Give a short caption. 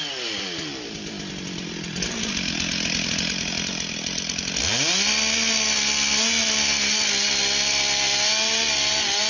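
Two-stroke chainsaw cutting into the base of a large tree trunk.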